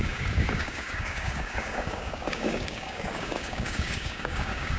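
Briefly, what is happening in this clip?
Mountain bike ridden down a dirt trail: tyres rolling over dirt and rocks with the frame and parts knocking and rattling, and wind on the microphone. A few harder jolts stand out.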